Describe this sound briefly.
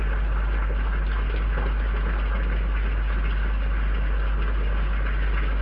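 Steady hiss and low hum from a security camera's built-in microphone, with no distinct sounds standing out.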